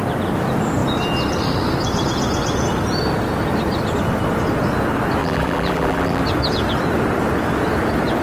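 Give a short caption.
Steady low rumble of a diesel freight locomotive and its train creeping slowly toward the camera at a distance.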